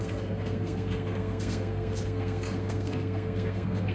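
Someone chewing a mouthful of fried-bread sandwich, faint irregular crunchy clicks, over a steady low electrical hum.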